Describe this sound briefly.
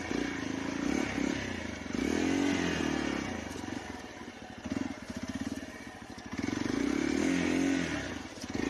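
Motorcycle engine revving up and down in repeated bursts of throttle as the bike is ridden slowly over a rough off-road trail.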